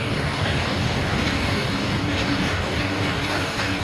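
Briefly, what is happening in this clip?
Long freight train of tank wagons behind an LDE2100 (060-DA) diesel-electric locomotive rolling past close by: a loud, steady rumble of wheels on rails, with brief high wheel squeals a few times.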